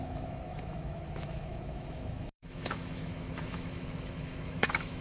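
Insects buzzing steadily as a high-pitched drone over a low rumble. The sound cuts out for an instant about two seconds in and resumes with a lower-pitched insect drone, with a couple of sharp clicks near the end.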